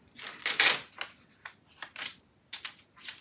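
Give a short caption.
Tracing-paper template rustling as it is lifted and handled.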